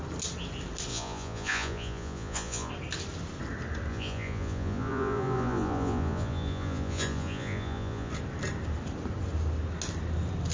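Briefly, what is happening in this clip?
Garlic cloves being peeled by hand against a blade on a wooden board: scattered light clicks and crackles of the papery skins tearing and the blade catching.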